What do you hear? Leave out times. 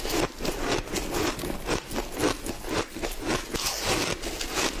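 Frozen shaved ice being crunched and chewed, a loud, unbroken run of crisp crunches.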